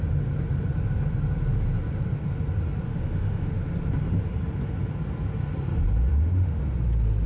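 Steady engine and road rumble of a vehicle heard from inside its cab while driving, with the low rumble swelling louder about six seconds in.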